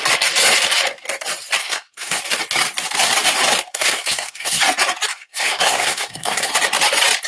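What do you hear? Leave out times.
Long latex modelling balloon (260 size) being twisted and handled close to the microphone: loud rubbing, squeaking and scratching of the latex, with a few short breaks.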